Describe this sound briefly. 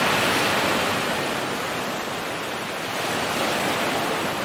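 Ocean waves washing in.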